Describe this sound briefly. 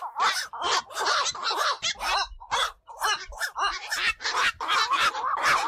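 Black-crowned night herons calling.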